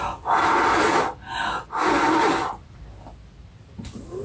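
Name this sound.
blowing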